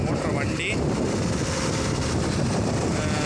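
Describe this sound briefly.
Heavy diesel truck engine running steadily close by.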